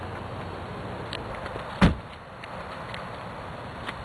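A single sharp thump about two seconds in, over a steady background hiss.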